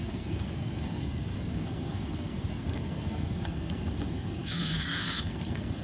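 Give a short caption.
Insects chirping in an even, pulsing rhythm over a steady low background noise.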